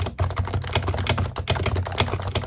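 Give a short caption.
Typing on an HHKB Hybrid Type-S keyboard with silenced Topre electro-capacitive key switches.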